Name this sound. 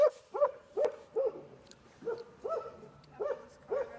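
dog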